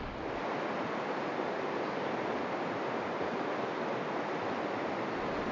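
Steady rushing of a shallow river flowing over stones.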